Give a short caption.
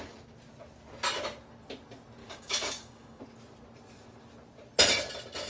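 Kitchenware being handled on a counter: a series of separate clinks and knocks.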